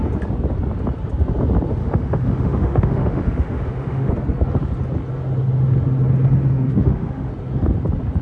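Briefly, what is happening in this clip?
Jeep Wrangler LJ's 4.0-litre straight-six driving at speed on a dusty gravel road, with tyres crunching over the gravel and wind buffeting the microphone.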